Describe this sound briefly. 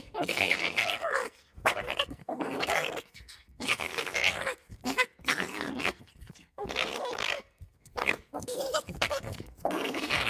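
A small dog growling in repeated bouts, some short and some drawn out, as a hand reaches for the chew stick it is gnawing: protective guarding of its chew.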